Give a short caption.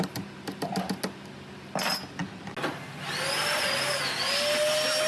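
Metal bicycle chain clicking link by link as it is fed around the sprocket of a wooden bicycle frame.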